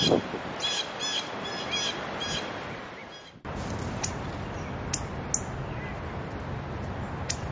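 Blue jay calling in a quick series of repeated calls, cut off abruptly a little past halfway. After the cut come steady hiss and a few thin, high chirps from another bird.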